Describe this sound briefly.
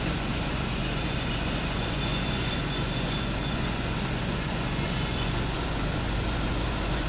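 A steady, loud mechanical rumble and hiss with a low hum, the sound of a running motor or engine.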